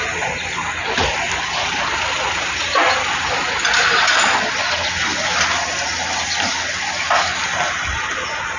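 Rice-seedling tray sowing machine running with a steady hiss, broken by a few sharp knocks several seconds apart.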